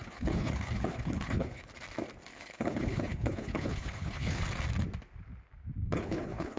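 Fireworks display: aerial shells bursting with bangs and dense crackling, which thins out about five seconds in, followed by a fresh cluster of bangs.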